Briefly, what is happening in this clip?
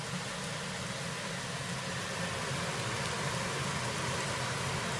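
AKDY 30-inch stainless steel wall-mount range hood's exhaust blower running steadily at its maximum 760 CFM setting: an even rush of air with a low hum underneath.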